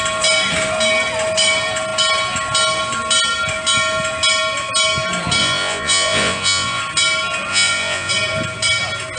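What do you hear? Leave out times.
Norfolk & Western 611, a J-class 4-8-4 steam locomotive, moving off: its exhaust beats fall into an even, slow rhythm and fade as it draws away, over a steady high whine.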